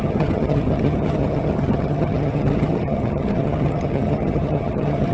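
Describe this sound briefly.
Honda NC700X motorcycle riding steadily at road speed: its 670 cc parallel-twin engine running under a steady rush of wind and road noise, heard from the rider's seat.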